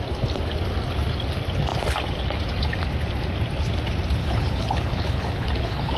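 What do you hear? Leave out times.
Rain falling on a small garden pond, with a steady stream of water pouring and splashing into the water, and scattered sharper drips throughout.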